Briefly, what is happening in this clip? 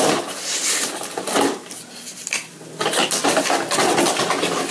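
Cardboard box and packaging being handled and opened by hand: scattered knocks, scrapes and crinkles.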